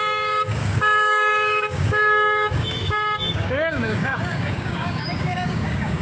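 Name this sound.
vehicle horn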